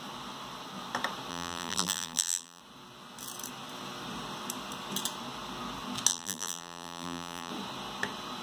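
Small metal nuts, screws and 3D-printed plastic parts clicking and tapping as they are handled and set down on a hard tabletop: scattered sharp clicks in a few quick clusters, over a steady background hiss.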